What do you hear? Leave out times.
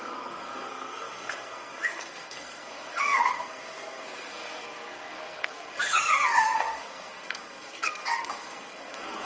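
Pomeranian puppy whining to be fed: about four high, mostly falling whimpers.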